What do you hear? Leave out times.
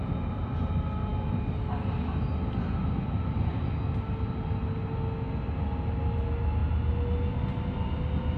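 Amsterdam metro train heard from inside the car as it accelerates away from a station.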